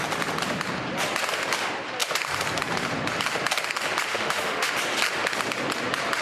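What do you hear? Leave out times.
Sustained heavy gunfire from machine guns and rifles in urban combat.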